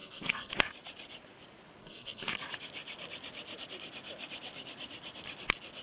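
Cattail-stalk hand-drill spindle rasping against a white-poplar hearth board as it is spun back and forth between the palms to build a friction-fire ember, in a fast, even rhythm. There is a short break about one and a half seconds in, and a sharp click half a second in and another near the end.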